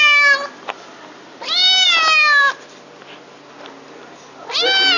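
Kitten meowing three times, long high cries that each slide down in pitch, typical of a hungry kitten begging for food.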